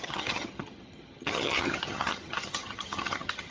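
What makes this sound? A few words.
snack bag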